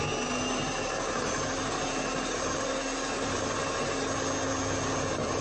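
Electric mixer beating eggs: the motor spins up with a rising whine at the very start, then runs steadily at speed.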